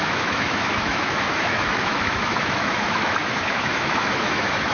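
A steady, even rushing noise, with no distinct events and no change in level.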